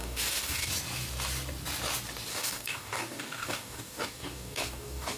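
Close-miked chewing of a mouthful of fresh leafy greens: soft crunches and wet mouth clicks, with one louder crunch about half a second in.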